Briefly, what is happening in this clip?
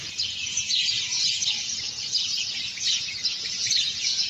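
Creamy pasta sauce sizzling faintly in a nonstick frying pan on the stove, a fine steady crackle.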